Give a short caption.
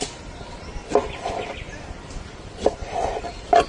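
Knife chopping peeled cucumber into cubes on a wooden cutting board: a few scattered cuts.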